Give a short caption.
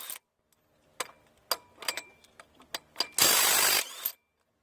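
Impact wrench hammering out flywheel bolts.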